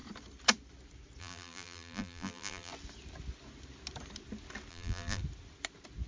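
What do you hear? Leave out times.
Handling noise of a plastic bottle and a blue PVC pipe being fitted together by hand: irregular clicks, taps and crackles of plastic, a few of them louder knocks.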